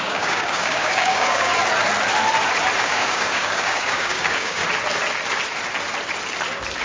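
Theatre audience applauding, a dense steady clapping that eases off slightly near the end.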